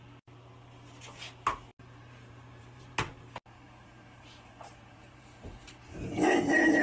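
A small rubber ball knocking on a tile floor a few times, short sharp clicks a second or two apart, over a steady low hum. Near the end a much louder, rougher sound takes over for about a second and a half.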